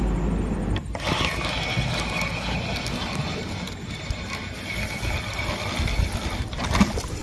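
Spinning reel being cranked, a faint steady whirr, as a small hooked barramundi is reeled in.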